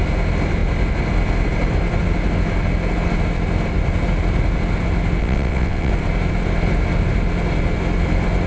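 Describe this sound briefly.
Honda PCX160 scooter's single-cylinder engine running steadily at cruising speed, heard on board while riding.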